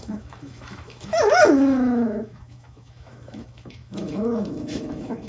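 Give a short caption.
A litter of young puppies whining and yelping.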